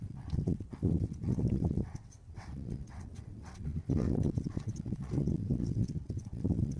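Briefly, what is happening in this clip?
A young cutting-horse colt's hooves thudding in deep, loose arena sand as it lopes and trots around the handler.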